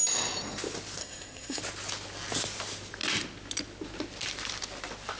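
A heavy wooden door creaks with a high squeal as it swings shut. A few seconds later comes a single sharp knock, then faint scattered ticks and rustles of quiet movement.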